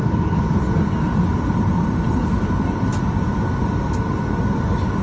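Steady cabin noise inside a Boeing 737-900ER as it moves slowly on the ramp: a low rumble with a steady high whine, and a couple of faint ticks near the middle.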